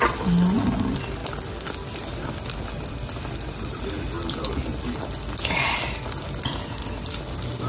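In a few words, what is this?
frying food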